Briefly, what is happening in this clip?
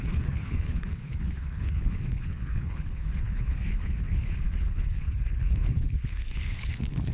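Strong wind buffeting the microphone, a loud, gusting low rumble, with a steady hiss from the sea and rain beneath it.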